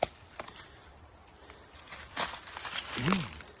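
Dry leaf litter and twigs crackling and crunching, with a sharp click about a quarter-second in and scattered small clicks after it.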